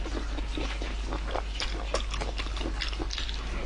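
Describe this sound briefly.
Close-miked eating sounds: biting and chewing braised chicken pieces in sauce, with frequent irregular sharp crunches and wet mouth clicks, over a steady low hum.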